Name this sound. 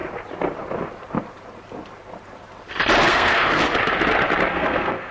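noise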